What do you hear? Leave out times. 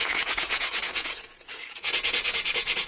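Sandpaper rubbed by hand over the rusty steel shell of a Soviet firefighter's helmet, taking the rust off: quick, continuous scratchy back-and-forth strokes.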